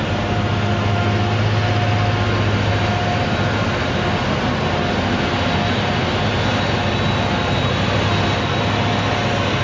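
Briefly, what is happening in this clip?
Claas Jaguar self-propelled forage harvester chopping whole-crop triticale with its Direct Disc mower header, working alongside a tractor and forage trailer: a steady, loud engine drone with a constant high-pitched whine over it.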